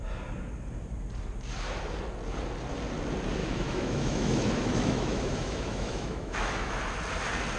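A strip of glue-down commercial carpet being ripped up off the floor, giving a continuous tearing noise. It starts about one and a half seconds in, grows louder, and gets suddenly louder again near the end.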